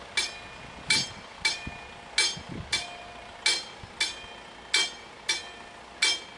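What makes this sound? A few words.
crossing bell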